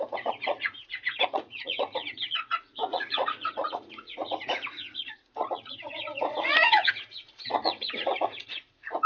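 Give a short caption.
Aseel chicken clucking and squawking over and over in short, rapid calls, as a bird held in someone's arms does.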